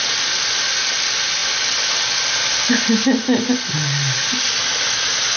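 Bathroom sink faucet running, a steady stream of tap water splashing into the basin. A brief voice is heard a little past the middle.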